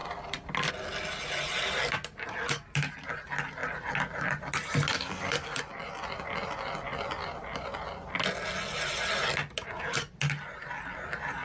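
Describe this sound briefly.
Steel balls cycling through a homemade continuous Gauss (coil) accelerator: sharp metallic clicks and clacks as they strike rails and funnels.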